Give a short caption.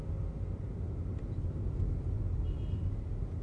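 Steady low engine and road drone inside a Volkswagen Vento TSI's cabin as it drives.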